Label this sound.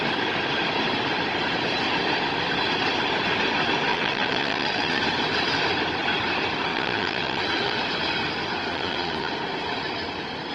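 freight train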